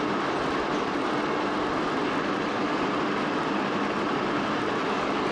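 Steady room background noise: an even hiss with a faint low hum, unchanging throughout, like a running fan or air conditioner in a small room.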